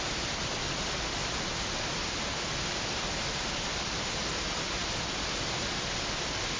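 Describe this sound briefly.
Small waterfall: water pouring in several streams over a low stone dam and splashing onto the rocks below, a steady, unchanging rush.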